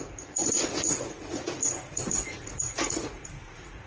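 A dog yelping: about half a dozen short, sharp calls over a few seconds.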